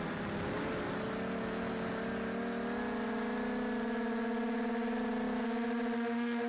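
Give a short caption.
An FPV quadcopter's brushless motors and propellers whine, heard from the drone's own onboard camera.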